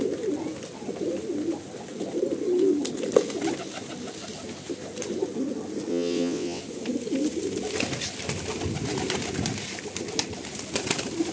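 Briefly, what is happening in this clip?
Domestic pigeons cooing, low and wavering.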